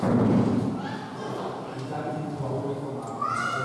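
Voices talking in a hall, with a loud thump about half a second in, and a high voice rising near the end.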